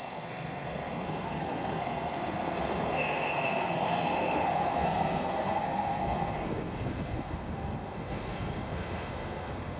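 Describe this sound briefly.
Container wagons of a freight train rolling past at speed: a steady rush of wheels on rail with one sharp clank.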